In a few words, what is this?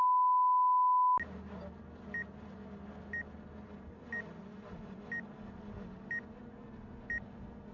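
drone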